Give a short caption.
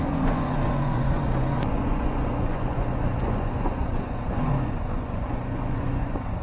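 BMW G310 GS's single-cylinder engine running at a steady cruise.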